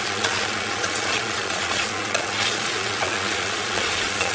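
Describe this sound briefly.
Chicken and vegetables sizzling in a nonstick frying pan as they are stir-fried with a plastic spatula.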